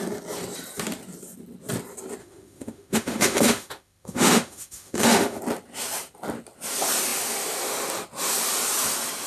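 Hands handling a sheet of corrugated cardboard: scattered knocks and scrapes, one sharp loud knock about three and a half seconds in, then two long rubbing noises near the end as the cardboard is pressed and slid into place.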